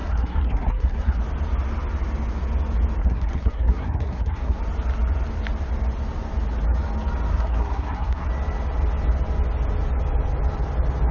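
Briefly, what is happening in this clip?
Freight train rolling by with a steady, heavy low rumble.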